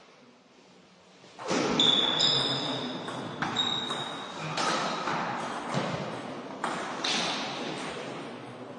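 Table tennis rally: the ball clicking off the rackets and the table in quick, uneven alternation, echoing in a sports hall. It starts about two seconds in, after a quiet moment.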